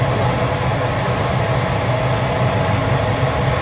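Pot of rotini pasta at a rolling boil on the stove, a steady bubbling hiss, over a low steady hum.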